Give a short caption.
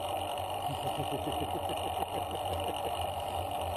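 Steady wind and rolling noise on a bicycle-mounted action camera's microphone while riding along a paved trail at about 9 mph.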